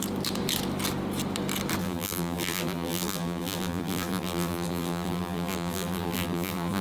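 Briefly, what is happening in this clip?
A spoon scraping and digging the fibrous flesh out of a halved pineapple, giving many irregular crunchy clicks and scrapes. A steady low hum sits underneath.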